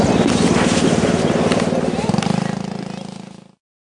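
A four-wheeler's (ATV's) small engine running steadily, with a couple of sharp clicks, fading a little and then cutting off abruptly just before the end.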